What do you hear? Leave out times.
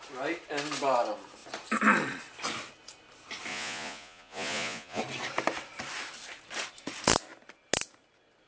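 Cardboard trading-card boxes being handled, slid and opened by hand.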